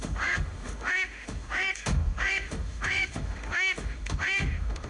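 A live decoy hen duck quacking in a steady series of about eight evenly spaced quacks, calling to draw drakes in.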